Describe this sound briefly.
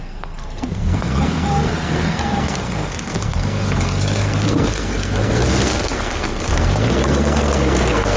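A Suzuki Jimny's engine is revved up and down several times while the vehicle works over rough forest ground.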